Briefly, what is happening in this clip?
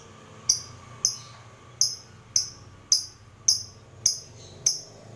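Lovebird calling.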